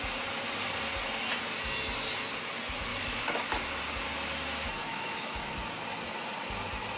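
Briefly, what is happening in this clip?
Table saw running and ripping hardwood boards: a steady, dense sawing noise with a few sharp clicks, changing abruptly a couple of times as one cut gives way to the next.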